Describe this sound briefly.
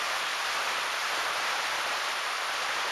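Wind rushing over the onboard camera of a Bixler electric RC foam plane in flight, a loud steady hiss, with the motor's whine faintly heard as a thin steady tone at times.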